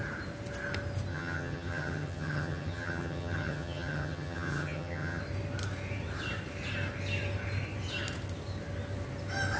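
A bird repeats a short call evenly, about two notes a second. A rooster starts crowing near the end.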